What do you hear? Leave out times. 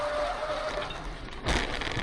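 Car noise with a steady rumble and many small rattles and clicks.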